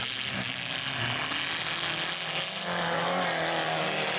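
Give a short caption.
Autocross race car engines revving up and down over a dirt track, with the pitch rising and falling.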